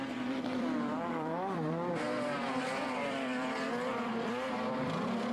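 Several rear-wheel-drive banger race cars running hard on a dirt oval, their engine notes overlapping and rising and falling as the drivers throttle on and off through the bend.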